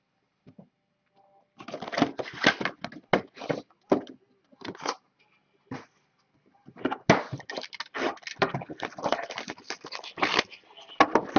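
Plastic wrapper crinkling and tearing as a trading-card box and its packs are opened, in two spells of crackling with a pause of about two seconds between.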